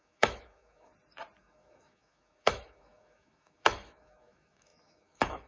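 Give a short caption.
Galah knocking on a plastic laptop lid.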